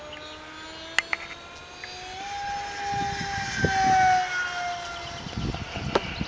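Electric motor and propeller of a small RC Bf-109 warbird on a 4S LiPo, whining steadily high overhead at speed. Its pitch rises about two and a half seconds in, it is loudest around four seconds in as it passes, then the pitch drops slightly.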